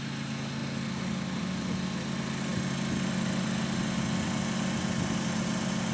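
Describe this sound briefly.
A steady engine drone, slowly growing louder.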